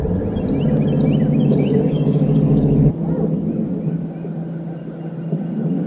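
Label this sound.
trolling motor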